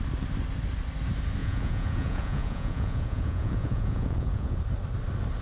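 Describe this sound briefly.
BMW F800GS parallel-twin engine on its stock exhaust, running steadily on the move.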